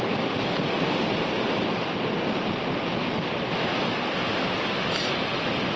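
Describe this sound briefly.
Automatic car wash's high-pressure water jets spraying over the car, heard from inside the closed cabin as a steady rushing hiss.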